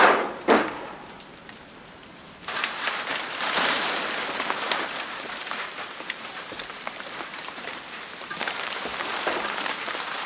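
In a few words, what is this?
rain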